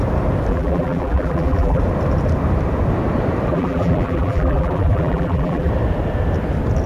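Motorcycle running steadily while riding on a wet road, its engine blended with wind and road noise on the microphone.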